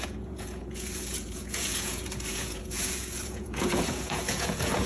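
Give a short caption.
Leaves, flower stems and paper rustling and crinkling as plant cuttings are pulled from a pile and laid onto a sheet of paper.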